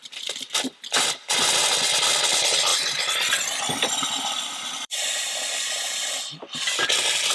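Kitchen faucet sputtering and spitting a mix of water and compressed air into a stainless steel sink while the RV's water lines are blown out. A few separate spurts come first, then a steady hiss of air and spray from about a second in, dipping briefly twice: the line is emptying of water.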